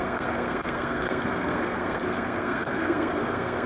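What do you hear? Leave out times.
A stack of football trading cards being flipped through and shuffled by hand, with a few sharp card clicks over a steady background hiss.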